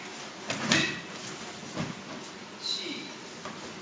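Karate kata movements: bare feet stamping on a wooden floor and cotton gi sleeves snapping with the strikes, a series of sharp sudden sounds about one a second, fading out after about three seconds.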